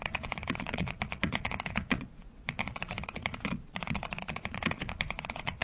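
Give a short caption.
Continuous fast typing on a Cyberboard Terminal mechanical keyboard fitted with Aqua King switches and a three-layer tape mod: a dense stream of keystrokes.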